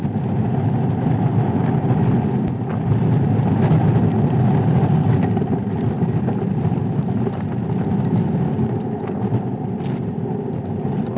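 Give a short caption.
Engine and road noise of a Volkswagen vehicle driving along a rough lane, heard from inside the cabin as a dense, steady rumble.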